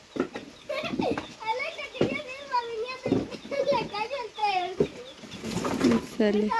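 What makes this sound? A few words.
child voice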